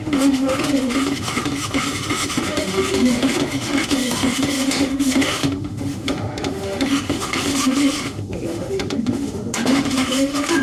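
A steel spoon stirring and scraping around a steel pot of chilli-and-turmeric masala, which sizzles as it fries in sesame oil over medium heat.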